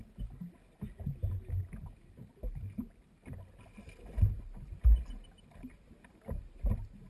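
Small waves slapping against the hull of a jet ski drifting with its engine off, heard as irregular dull thumps, the loudest about halfway through.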